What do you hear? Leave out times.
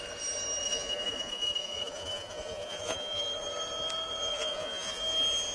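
Electric ducted-fan model jet (E-flite Habu) flying overhead.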